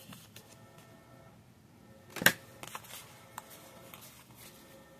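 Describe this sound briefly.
Risk Strike playing cards being thumbed through and slid off the deck by hand: soft card slides and flicks.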